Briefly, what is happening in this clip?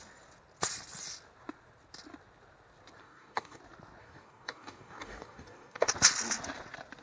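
Two fighters grappling in a standing clinch: scattered scuffs and light thuds of feet shifting on grass and bodies and gear pressing together, with brief rustling bursts.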